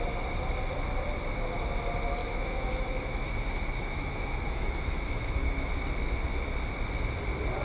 Broads Rd, Lusaka, Zambia - Lusaka evening prayers...
call for evening prayers from Lusaka Mosques....
Lusaka District, Lusaka Province, Zambia, 18 June 2018, 19:20